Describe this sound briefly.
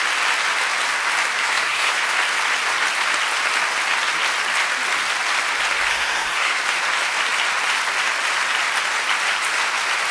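A large indoor audience applauding steadily, dense clapping that keeps an even level throughout.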